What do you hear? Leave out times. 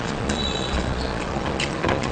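Close-up eating sounds from a man eating rice with fried mutton by hand: chewing with irregular wet mouth clicks and smacks, and fingers squishing the rice on the plate.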